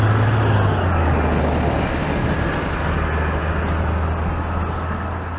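Road traffic: a vehicle's engine drone and road noise, starting suddenly about a third of half a second in and easing off slowly.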